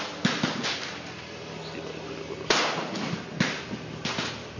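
Gunshots from other shooters at an outdoor range: about six sharp reports at uneven intervals, each followed by a short echo, the loudest a little past halfway.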